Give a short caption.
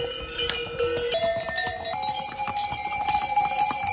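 Bells on passing pack mules ringing and jangling as the animals walk by.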